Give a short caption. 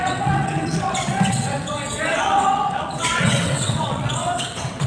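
Basketball bouncing on a hardwood gym floor during play, with many voices of players and spectators talking and calling out, echoing in a large gym.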